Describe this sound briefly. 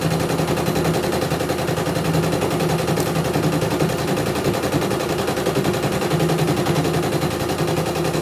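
CNY E900 computerised embroidery machine stitching a design: a steady, rapid clatter of the needle, with a low hum that comes and goes as the hoop is moved.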